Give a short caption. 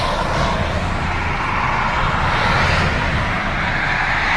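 Highway traffic going past close by.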